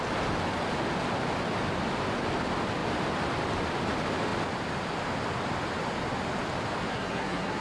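Steady rushing of a rocky creek, water tumbling over stones in riffles.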